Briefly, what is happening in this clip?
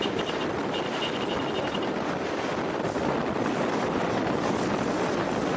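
Vehicles moving at highway speed.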